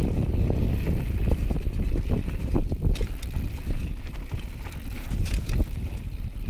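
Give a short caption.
Downhill mountain bike running fast down a rocky gravel singletrack: a steady low rumble of tyres on loose gravel mixed with wind buffeting the camera's microphone, broken by scattered sharp clicks and knocks as the bike jolts over stones.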